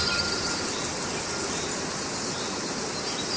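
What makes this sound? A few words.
ding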